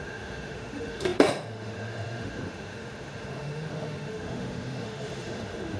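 Metal parts of a disassembled car starter motor being handled, with one sharp metallic clank about one and a half seconds in as the housing is knocked or set down on the workbench. A steady hum runs underneath.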